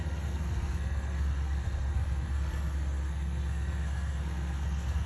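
Evinrude outboard motor on a bass boat running steadily in gear, a low, even engine hum, as it power-loads the boat up onto its trailer.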